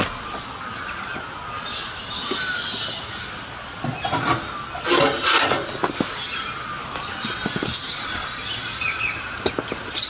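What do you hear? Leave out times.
A metal spoon clinking and scraping in an enamel camping mug and knocking on a steel stove top, in a string of separate sharp clinks.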